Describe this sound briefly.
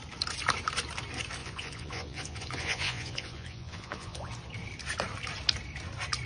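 Water splashing and lapping in a tub with scattered sharp clicks and taps, as a Florida snapping turtle moves through the water.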